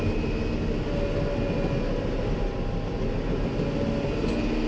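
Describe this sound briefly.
Caterpillar 963 track loader's diesel engine running steadily under work while the loader handles dirt, heard from inside the cab, with a thin high whine over the engine drone.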